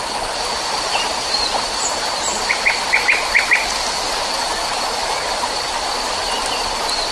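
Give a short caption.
Forest river flowing with a steady rush of water. Birds call over it in short runs of quick repeated chirps several times.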